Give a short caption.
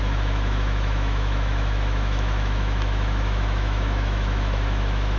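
Compact tractor engine running steadily at a constant speed, driving the PTO-powered hydraulic pump of a backhoe attachment while it digs.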